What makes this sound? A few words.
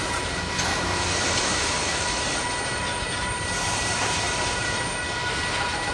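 freight train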